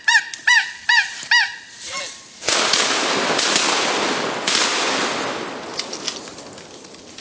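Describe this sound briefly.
Goose honking.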